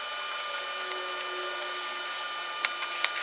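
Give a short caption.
A shop rag rubbing and wiping over a band saw's metal gear wheel and ring gear, with scattered light clicks of metal, over a faint steady hum.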